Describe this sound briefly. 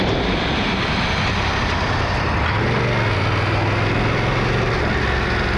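Yamaha Ténéré 700's parallel-twin engine running under way, its note holding steady and stepping up and down in pitch several times as the speed changes, over a constant rush of wind and road noise.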